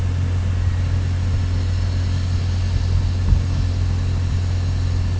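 Steady low hum in the recording's background, with a single soft thump about halfway through.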